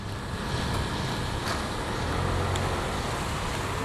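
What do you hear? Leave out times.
Motorcycle riding along a wet road.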